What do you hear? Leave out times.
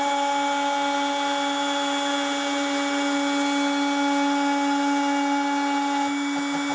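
Compact trim router on a Longmill CNC running with a steady whine as its 1/4-inch upcut end mill trims the edge of an MDF fence.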